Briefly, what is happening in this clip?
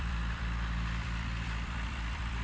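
Tractor engine running steadily close by.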